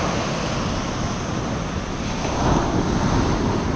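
Sea waves washing ashore, with wind rumbling on the microphone and a slight surge about two-thirds of the way through.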